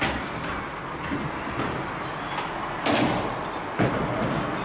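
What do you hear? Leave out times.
Freestyle scooter wheels rolling over concrete, with sharp clacks and thuds as the scooter hits the ground and obstacles.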